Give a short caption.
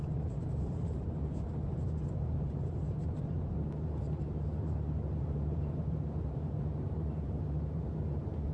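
A walnut butter knife being rubbed with a cloth: soft, steady rubbing and scuffing with a few faint ticks. A steady low hum runs under it throughout.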